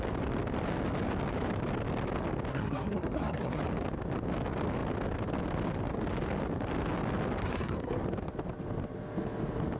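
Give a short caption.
Speedboat running at speed over choppy water: a steady rush of wind buffeting the microphone over engine and hull noise.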